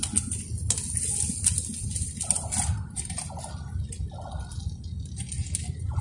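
Charcoal fire crackling and sizzling under fish grilling on a wire grate, with frequent sharp pops and clicks over a steady low rumble. A few short, rough mid-pitched sounds come in over the second half.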